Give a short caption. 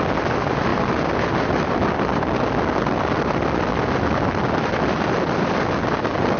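Steady rush of wind buffeting the microphone, mixed with road and engine noise, heard from inside a moving car at speed.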